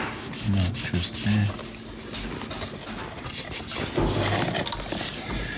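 Rubbing and scraping handling noise close to the microphone, as hands and objects brush against it. A couple of short low vocal hums come about a second in.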